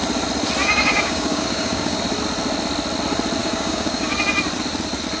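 A goat bleating faintly twice, a short quavering call about half a second in and another near the end, over steady low outdoor background noise.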